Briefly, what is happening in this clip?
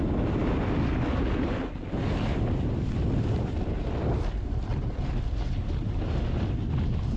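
Wind rushing over the microphone on a downhill ski run.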